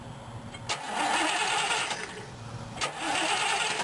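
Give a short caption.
Starter cranking a freshly rebuilt Chevrolet V8 over steadily without letting it fire, its coil wire disconnected, to pump oil through the engine and build oil pressure.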